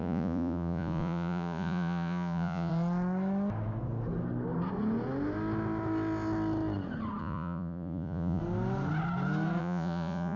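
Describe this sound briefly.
Drift cars sliding on the skidpad: engines revving hard and dropping back again and again, over continuous tyre skidding and squeal.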